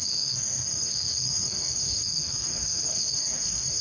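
A steady, high-pitched chorus of insects, an unbroken drone with no pauses.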